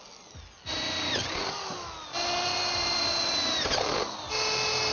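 Power drill with a quarter-inch bit boring holes through a stainless steel bowl, running in three bursts, its whine dropping in pitch each time the trigger is let off.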